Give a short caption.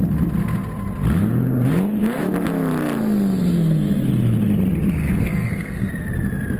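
Twin-turbo C5 Corvette V8 idling through straight pipes with no mufflers or cats, blipped several times.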